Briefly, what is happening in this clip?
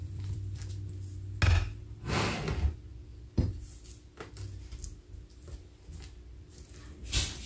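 A spatula spreading thick cake batter in a glass baking dish: soft scraping with three sharp knocks against the dish.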